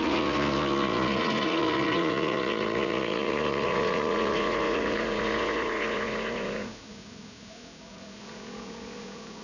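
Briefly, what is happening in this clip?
A motor vehicle's engine running close by.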